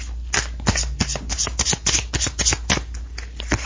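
Tarot deck being shuffled by hand: an irregular run of soft, quick card clicks and rustles.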